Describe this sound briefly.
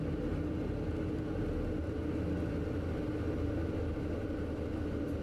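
Steady cabin noise on the upper deck of a Scania N250UD Enviro 400 MMC double-decker bus under way: the air-conditioning unit's drone largely covers the quiet engine.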